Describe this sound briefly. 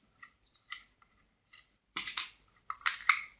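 Short plastic clicks and scrapes as a white plastic surface-mount wall socket is handled and turned over in the hands. There are about eight separate brief sounds.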